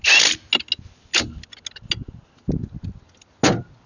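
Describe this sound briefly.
Metal tools and parts clinking and clattering.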